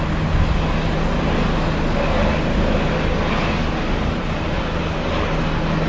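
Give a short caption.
Helicopter flying away overhead, its rotor and engine making a steady drone.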